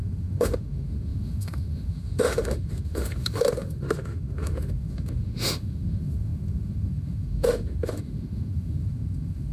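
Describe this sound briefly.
Small sticks of split kindling wood being set down and knocking against each other on stone pavers: a scattered series of light wooden knocks and clatters, some in quick clusters. Under it runs a steady rumble of wind on the microphone.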